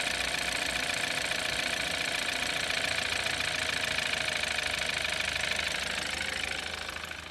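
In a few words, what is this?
car engine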